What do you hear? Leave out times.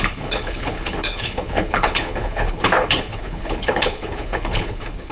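Bosch Exclusiv Maxx Comfort WFR160A front-loading washing machine tumbling a wet colour wash.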